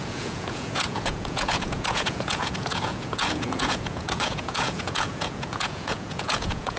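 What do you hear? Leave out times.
A knife blade scraping the papery outer bark of a birch log in short, irregular strokes, shaving off fine birch-bark dust as fire tinder.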